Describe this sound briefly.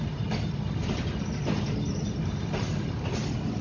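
Fareed Express passenger train running slowly, heard from on board: a steady low rumble with irregular clacks of the wheels over the rail joints.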